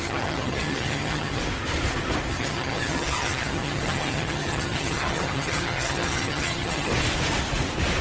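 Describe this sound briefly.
Container freight train's wagons rolling past on the rails: a steady noise of wheels running over the track, broken by a few brief high-pitched wheel squeals.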